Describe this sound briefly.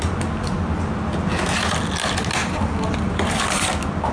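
Clear plastic toy packaging being handled.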